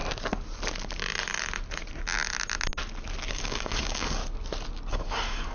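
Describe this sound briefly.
Plastic shrink wrap being torn and peeled by hand off a long cardboard box, crinkling throughout.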